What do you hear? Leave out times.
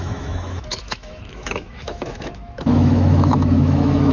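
Plastic fuel cap clicking as it is turned in a car's filler neck, a few sharp clicks in the quieter stretches.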